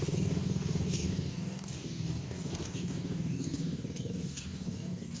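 An engine running steadily with a rapid low pulsing, slowly growing fainter.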